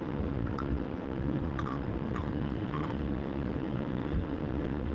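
A piece of half-roasted clay crunching: four short, sharp crackles in the first three seconds over a steady low background noise.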